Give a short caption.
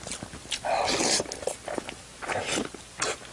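Close-miked eating sounds: chewing stir-fried pork, with wet mouth noises and light clicks of chopsticks against the plate.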